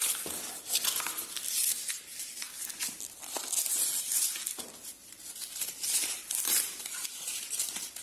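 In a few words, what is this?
plastic packaging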